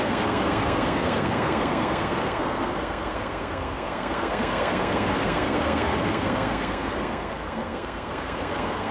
On the banks of the river, tide, yacht
Zoom H2n MS+XY
5 January 2017, 16:32